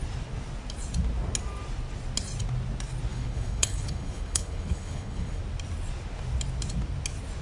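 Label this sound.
knitting needles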